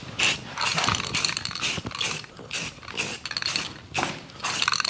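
Aerosol spray paint can being shaken, its mixing ball rattling and clinking in quick repeated strokes, about four a second: the paint being mixed before spraying.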